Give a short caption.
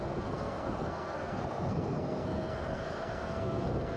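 Sur-Ron electric dirt bike's motor whining as it speeds up, its pitch climbing slowly, under heavy wind rush over the microphone.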